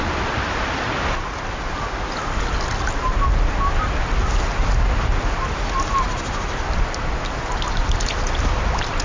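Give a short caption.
Outdoor noise dominated by wind rumbling on the microphone, with a net crayfish trap being handled and moved about at the water's edge.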